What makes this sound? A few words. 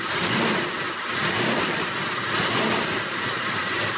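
truck engine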